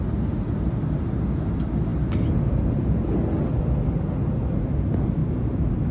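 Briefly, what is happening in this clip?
Steady low cabin noise of a jet airliner in flight, heard from inside the cabin.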